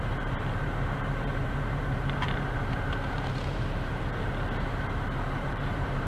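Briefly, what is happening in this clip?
Double-decker diesel bus idling while stopped, heard from inside the upper deck as a steady low engine hum.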